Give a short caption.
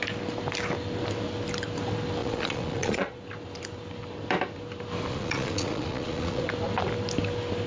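Close-miked eating sounds: chewing and mouth sounds on soft chocolate lava cake.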